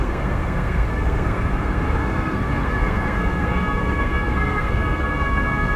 Keibelstraße, Berlin, Deutschland - downtown residential area
short walk, evening in late summer, still warm, it's dark, a short walk in Keibelstr., downtown residential area, almost no people on the street, emptyness in concrete, distant traffic hum, ventilations
(Sony PCM D50, Primo EM172)
9 September 2021, 21:30